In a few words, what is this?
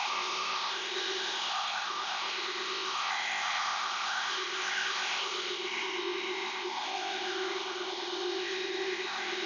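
router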